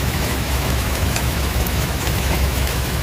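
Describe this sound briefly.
Steady outdoor hiss with faint, scattered light ticks over a low rumble.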